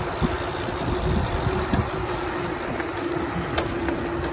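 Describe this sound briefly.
Wind buffeting the microphone with a rough low rumble, from moving along beside a child's bicycle on a paved path.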